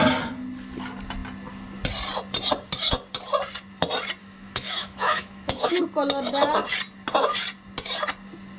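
A metal spoon scraping around the inside of a steel kadhai in many short, quick strokes, emptying it into a pot of rice. There is one sharp metal clank just before the scraping.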